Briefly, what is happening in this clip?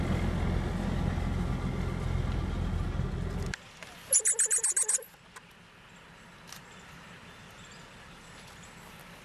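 ZDM-5 narrow-gauge diesel locomotive's engine running close by, steady and low.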